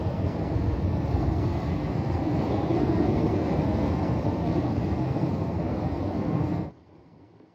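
Steady rumble of surf breaking on rocks, mixed with wind buffeting the microphone; it drops away abruptly about a second before the end.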